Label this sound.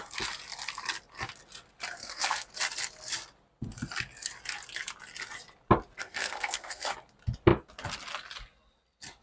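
knife chopping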